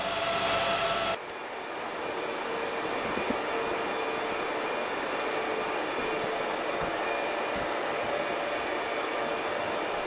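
Steady whir of computer cooling fans from running crypto-mining rigs and a server power supply, with a faint steady hum of a few tones. About a second in, the sound changes abruptly at a cut from a louder hiss to the even fan noise of the mining room.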